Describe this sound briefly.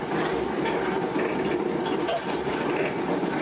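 Home-built coal stoker feeder of a central-heating boiler running: its motor and belt drive turning the feed mechanism with a steady mechanical whirr and fine clatter.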